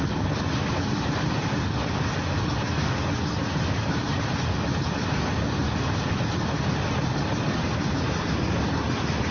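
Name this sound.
freight train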